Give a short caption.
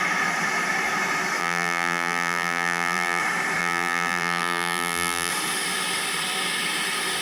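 Steam locomotive pulling away.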